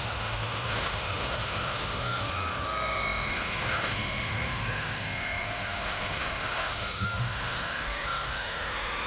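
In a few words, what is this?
electric shaver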